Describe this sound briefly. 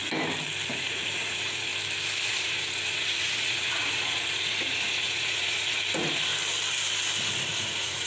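Squid pieces sizzling steadily in a little oil in a nonstick frying pan, with a few sharp knocks scattered through.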